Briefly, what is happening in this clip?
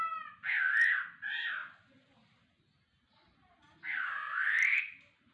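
Poksay rowo, a caged laughingthrush, calling loudly.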